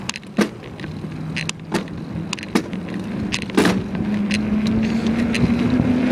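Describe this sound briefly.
Bicycle riding fast along a road.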